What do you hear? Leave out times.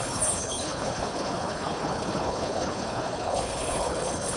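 Steady, even hiss of machinery running, with no distinct knocks or strokes.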